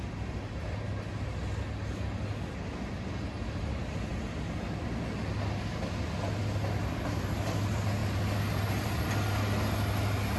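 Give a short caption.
Freight train rolling past with a steady rumble of steel wheels on rail and a low hum.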